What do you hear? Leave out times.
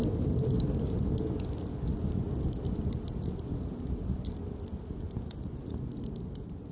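Wood campfire crackling.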